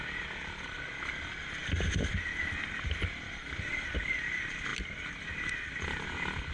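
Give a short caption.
Honda CRF trail bike's single-cylinder engine running at low revs as it rides slowly over a rocky lane.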